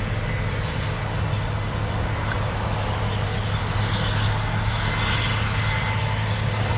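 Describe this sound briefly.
Case IH 9120 Axial-Flow combine harvester running steadily under load while cutting wheat: a constant low diesel engine drone with a rushing hiss of threshing and crop that swells and fades a few times.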